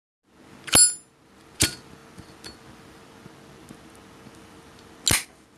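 Three sharp metallic clicks from a Zippo lighter: a bright ringing clink about a second in, a shorter click just under a second later, and another sharp click near the end.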